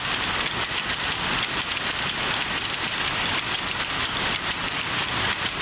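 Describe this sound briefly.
Shuttle power looms running together in a weaving shed: a loud, dense, steady clatter of countless rapid beats, with no single rhythm standing out.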